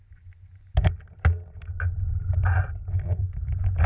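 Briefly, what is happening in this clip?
Beaster BS11 electric scooter with the camera mounted on it, rolling briefly over stone paving.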